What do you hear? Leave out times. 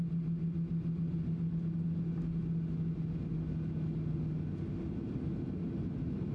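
Airliner cabin noise during taxi: the jet engines run at idle as a steady rumble and hiss.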